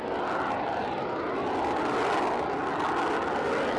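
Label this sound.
jet aircraft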